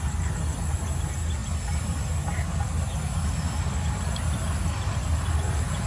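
Trackside ambience: a steady low rumble under a high insect buzz that pulses on and off about once a second, with a few faint bird chirps.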